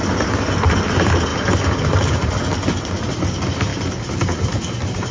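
Small live-steam model tank locomotive running along the track with a train of coal wagons: a steady mechanical running sound with faint clicks of wheels on the rails.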